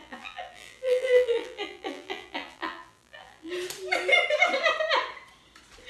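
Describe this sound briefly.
A woman laughing hard in several long bouts, with short breaks between them.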